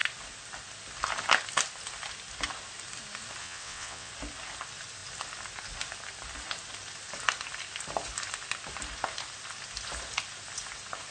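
Boiled pork pieces frying in their rendered fat in a pan, with chillies just added to the hot fat: a steady sizzle broken by scattered sharp pops and crackles, the loudest about one and a half seconds in.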